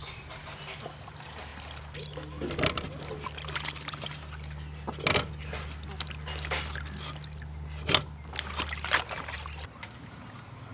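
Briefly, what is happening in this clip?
Scattered knocks and clinks of hands-on food preparation, metal bowls, a colander and vegetables being handled.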